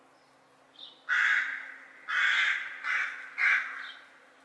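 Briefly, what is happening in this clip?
Crows and magpies cawing.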